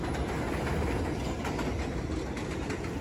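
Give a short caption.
New York City subway train on the elevated Jamaica Line's steel structure.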